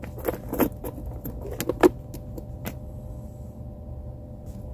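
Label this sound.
chain strap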